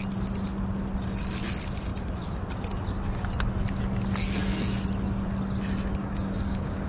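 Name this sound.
fishing reel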